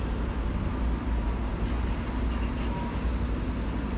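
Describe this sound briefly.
Electric streetcar of the Kumamoto City Tram running along the rails with a steady rumble.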